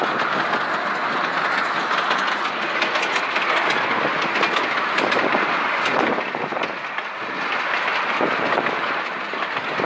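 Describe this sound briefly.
Miniature railway passenger wagons running along the narrow-gauge track, heard from a seat aboard: a steady rattling rumble with the clickety-clack of the wheels over the rail joints.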